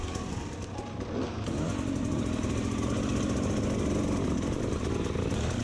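Dirt bike engine running steadily while riding a rough forest trail, recorded by an on-board camera, with other enduro bikes close ahead.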